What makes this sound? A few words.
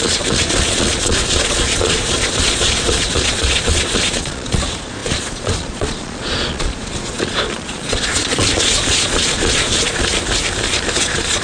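dough handling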